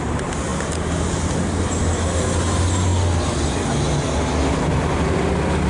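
Compressed-natural-gas city transit bus pulling in to a stop, its engine running with a steady low hum over general street traffic noise.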